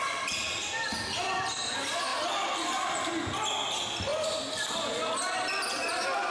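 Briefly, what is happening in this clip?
Basketball game in a gym: a basketball bouncing on the hardwood court under a steady background of crowd and player voices, echoing in the hall.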